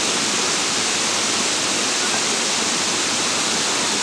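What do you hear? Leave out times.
Small waterfall pouring onto rocks and splashing into a pool, a steady rushing hiss.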